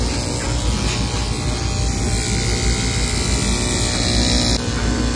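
Small cordless electric pet trimmer running with a steady buzz while it trims the fur around a dog's paw.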